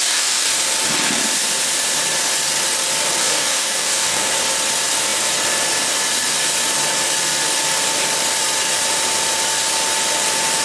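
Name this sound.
roasting machine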